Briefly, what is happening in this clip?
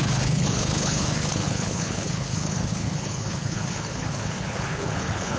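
A motor vehicle passing.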